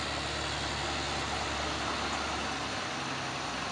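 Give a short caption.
Diesel engine of a pneumatic-tyred road roller running steadily close by, louder and hissier as the machine works past over gravel.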